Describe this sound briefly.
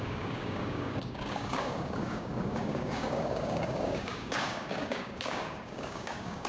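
Skateboard wheels rolling over concrete and paver stone in two long stretches. Several sharp clacks of the deck and wheels slapping down on the pavement are scattered between them.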